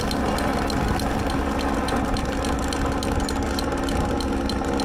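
Motor vehicle engine running steadily at low revs, with a rapid scatter of sharp clicks and rattles over it.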